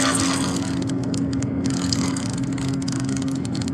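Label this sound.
fishing rod bell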